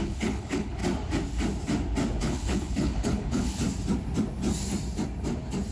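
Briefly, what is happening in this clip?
Steam locomotive working towards and past the listener, its exhaust beating in a steady run of rapid chuffs that grow louder as it nears.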